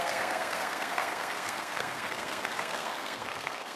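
Large audience applauding, the clapping gradually dying away.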